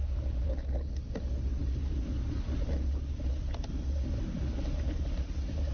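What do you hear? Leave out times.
Steady low rumble and rattle of a mountain bike rolling slowly over a wet, muddy gravel track, with scattered knocks from bumps and tyres squelching through mud and puddles.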